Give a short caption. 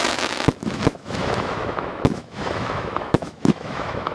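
Fireworks going off at close range.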